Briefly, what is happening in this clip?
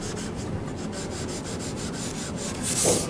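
Felt-tip grayscale marker rubbed back and forth on drawing paper in short, repeated strokes, laying in graded shading.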